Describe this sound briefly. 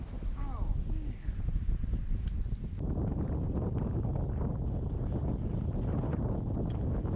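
Wind buffeting the microphone.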